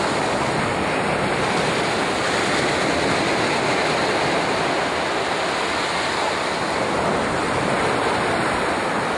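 Small waves breaking and washing up a sandy beach: a steady rush of surf that swells about two and a half seconds in and again near the end.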